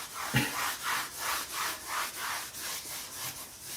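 Pink eraser rubbing chalk off a blackboard in quick back-and-forth strokes, about two to three a second, faint.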